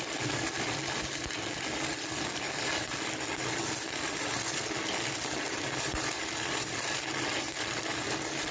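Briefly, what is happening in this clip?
Stick-welding arc of an E6010 electrode crackling steadily while an overhead root pass is run.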